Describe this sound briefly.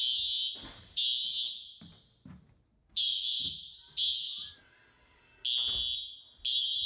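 Building fire alarm sounding the three-beat evacuation pattern.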